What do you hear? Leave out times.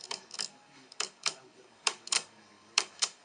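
Wooden-geared pendulum clock ticking as it runs.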